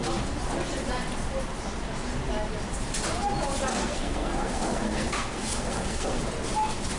cologne, gürzenich str. drugstore
inside a german drugstore, the beep of the cash scanner, steps and the pneumatic doors
soundmap nrw - social ambiences and topographic field recordings